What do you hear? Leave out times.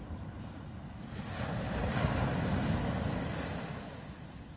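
Small waves breaking and washing up a sandy beach.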